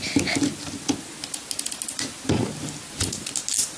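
Irregular clicks and crackles of LOL Surprise toy packaging being handled and unwrapped, with a quick run of light ticks about halfway through.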